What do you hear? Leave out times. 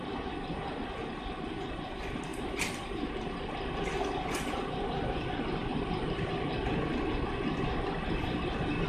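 25 kg bag packing machine running with a steady mechanical drone.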